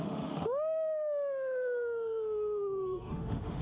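A long howl that rises at first and then slides slowly down in pitch for about two and a half seconds, over the low rumble of the roller coaster car. Before it, for about half a second, the car's wheels rattle and clatter on the track.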